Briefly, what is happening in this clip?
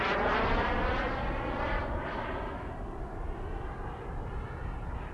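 The model gas-turbine engine of a CARF Models Mephisto RC sport jet, heard in flight.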